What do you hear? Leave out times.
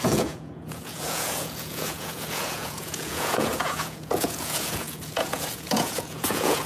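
Unboxing handling noise: plastic wrapping crinkling, the styrofoam packing insert and cardboard box rubbing and scraping, and irregular knocks and thuds as the waffle maker and its packaging are pulled out and set down.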